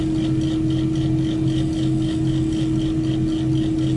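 Large mobile crane's diesel engine running steadily during the lift: a continuous hum with a pulsing beat about three times a second.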